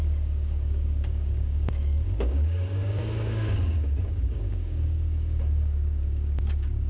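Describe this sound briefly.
Caterham CSR 260's four-cylinder engine running at low revs and dropping to idle as the car rolls slowly to a stop.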